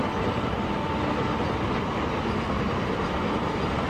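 Double-stack container freight wagons rolling past on electrified track, with a steady rumble of wheels on rails.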